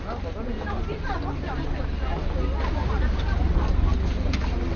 Fu You Lu, Huangpu District - Market Building
walking in the Market Building, Binaural recording, Zoom H6+ Soundman OKM II